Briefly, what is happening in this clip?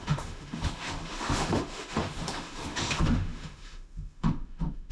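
Cordless drill/driver running in short bursts as it backs out the screws of a wall receptacle, mixed with clicks and clatter of handling.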